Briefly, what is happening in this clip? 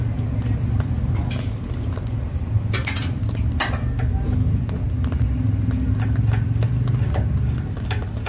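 Chicken fried rice frying in a wok, with a steel ladle scraping and clinking against the pan several times.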